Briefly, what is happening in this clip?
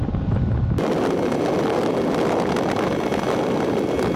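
Sea Ray 215 Express Cruiser with an Alpha One sterndrive running at top speed: a steady engine drone under heavy wind buffeting on the microphone and rushing water from the wake.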